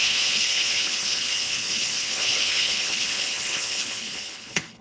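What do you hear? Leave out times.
Instant Pot electric pressure cooker venting: steam hissing steadily out of the release valve as the remaining pressure is let out manually.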